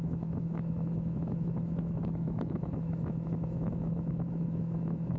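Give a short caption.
Kawasaki Ninja 400's 399 cc parallel-twin engine running at a steady highway cruise.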